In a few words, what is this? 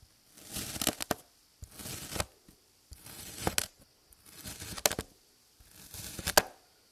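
kinetic sand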